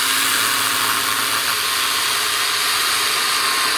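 Greenworks cordless battery chainsaw cutting through a fallen, half-rotten but fairly dry pine log, running at a steady high-pitched whir as the chain bites into the wood.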